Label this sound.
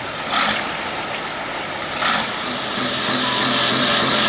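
tractor engine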